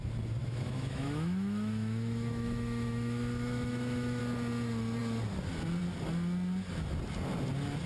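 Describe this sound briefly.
Vintage snowmobile's two-stroke engine heard from the rider's seat.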